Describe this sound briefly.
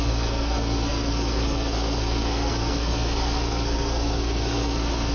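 Steady drone of a light single-engine propeller airplane's engine and propeller, heard from inside the cockpit.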